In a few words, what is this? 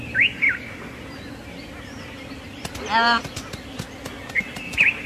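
bird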